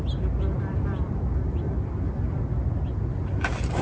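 Outdoor background of a steady low rumble of distant traffic, with a few faint high chirps. Near the end comes a short burst of rustling and clatter as someone gets up from the table.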